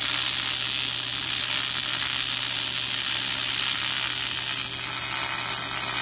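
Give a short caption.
AC TIG welding arc on aluminium buzzing steadily.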